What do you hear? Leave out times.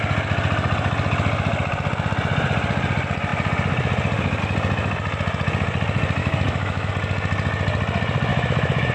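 Single-cylinder diesel engine of a walking power tiller running steadily with a fast, even firing beat, while the tiller is stuck in deep paddy mud.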